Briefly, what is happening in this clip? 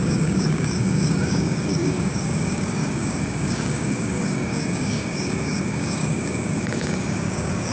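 Night insects.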